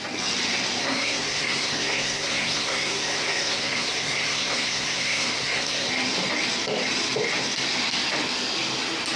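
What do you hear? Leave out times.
Several small K'NEX electric motors whirring as they drive plastic gear trains and differentials, a steady mechanical whir with a faint regular ticking of gear teeth.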